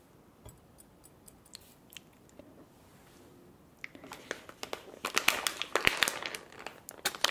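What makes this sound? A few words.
plastic bag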